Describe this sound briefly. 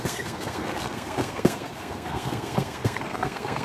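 Rajdhani Express passenger train running on the track, its wheels clicking over rail joints.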